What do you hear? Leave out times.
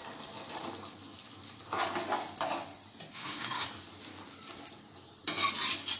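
Metal ladle stirring and scraping through thick chicken gravy in an aluminium kadai, in about five short separate strokes, to keep the gravy from catching on the bottom of the pan.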